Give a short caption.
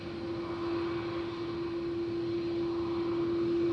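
Airbus A330-202 airliner's jet engines running at low taxi power as it turns onto the runway: a steady droning hum over a broad whoosh.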